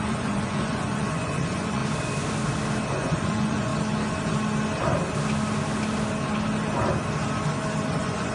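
CNC flatbed cutting machine running, a steady mechanical noise with a low hum that cuts in and out every half second to a second as the cutting head moves.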